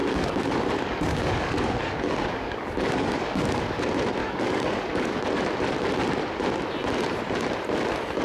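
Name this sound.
fireworks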